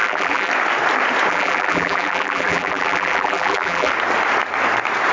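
Audience applauding, a dense, steady clapping that starts to thin out near the end.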